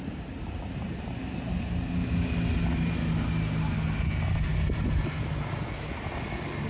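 A truck's diesel engine running as it pulls a semi-trailer past, its steady drone strongest in the middle and easing off near the end, over a low rumble of wind on the microphone.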